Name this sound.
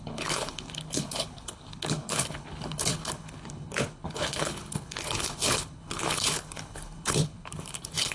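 slime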